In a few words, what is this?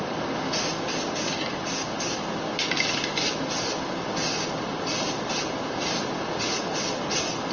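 spray can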